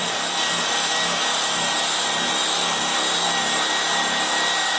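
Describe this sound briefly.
Electric polisher with a white flannel buffing wheel running at about 2200 RPM, buffing an aluminum snowmobile tunnel with finishing compound: a steady motor whine with the wheel rubbing on the metal.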